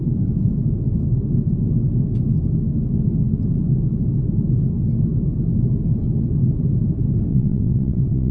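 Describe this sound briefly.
Steady cabin noise of an Airbus A330neo in flight: an even, low rumble of engine and airflow noise with no change in level.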